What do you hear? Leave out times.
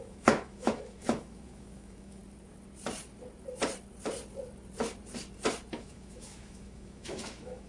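Chef's knife chopping on a plastic cutting board.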